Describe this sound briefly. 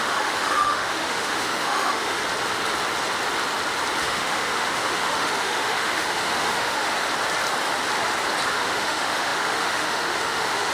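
Heavy rain pouring down steadily onto a wet road and paving, an even hiss that holds throughout.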